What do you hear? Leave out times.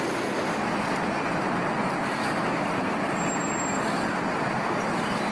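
Steady road traffic noise, an even wash with no distinct events.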